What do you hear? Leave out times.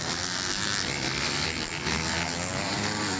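Several motocross dirt bikes racing at once, their engines revving up and down in overlapping pitches as the riders accelerate through a corner.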